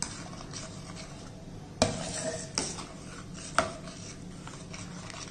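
Steel ladle stirring thick black rice porridge in a stainless steel pot, scraping around the pot with a few sharp clinks against its side, the loudest about one and a half seconds in and others about two and a half and three and a half seconds in.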